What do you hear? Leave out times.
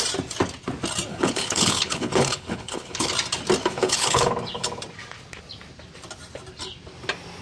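Hands working an aluminium intake pipe and rubber coupler into a hole in a car's inner fender.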